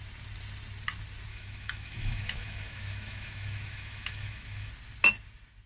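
Batter fritters frying in hot sunflower oil in a pan: a soft, steady sizzle with scattered small pops. A single sharp click near the end is the loudest sound, then the sizzle fades out.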